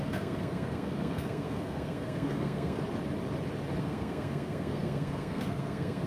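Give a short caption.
Indesit IDC8T3 condenser tumble dryer running: a steady rumble and hum from the turning drum and its motor and fan.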